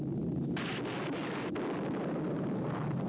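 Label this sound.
soundscape noise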